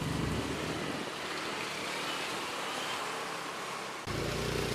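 Motorcycle and scooter engines running with road and traffic noise, heard while riding along on a motorbike. The low engine sound drops away early and comes back suddenly about four seconds in.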